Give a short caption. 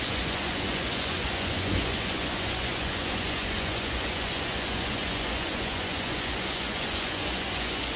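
Steady rain falling during a thunderstorm, with thunder rumbling low.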